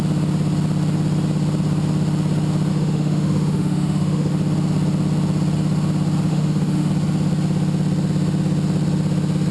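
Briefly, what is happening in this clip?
De Havilland Canada DHC-2 Beaver's nine-cylinder Pratt & Whitney R-985 Wasp Junior radial engine and propeller running steadily in flight, heard from inside the cockpit. A loud, even drone that holds one pitch throughout.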